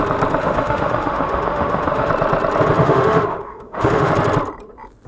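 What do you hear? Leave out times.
Electric sewing machine stitching a top-stitch seam through quilted, fleece-backed fabric in a series of stop-start runs.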